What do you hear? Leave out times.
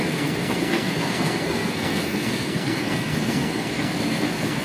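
Freight train of open-top wagons rolling past a level crossing.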